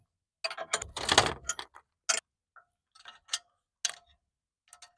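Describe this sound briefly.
Irregular metallic clanking and rattling as a steel hitch-mounted loader arm is worked into a pickup's receiver hitch, some knocks with a deep thud and a short ring.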